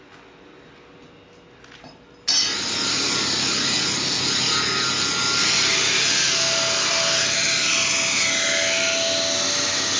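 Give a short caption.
A carbon-steel kukri blade being ground on a large motor-driven grinding wheel: a loud, harsh grinding whose pitch sweeps up and down as the blade is worked against the wheel.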